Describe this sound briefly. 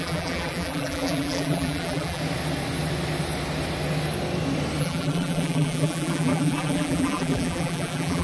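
MakerBot 3D printer printing: its stepper motors whir in short, changing tones as the print head travels back and forth, over a steady low hum.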